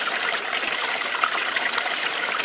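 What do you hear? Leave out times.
A thin stream of water trickling and splashing steadily as it falls a short drop into a shallow pool.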